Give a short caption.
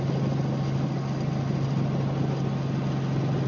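Light helicopter's engine and rotor heard from inside the cockpit during the final approach and descent to landing: a loud, steady drone with a strong low hum.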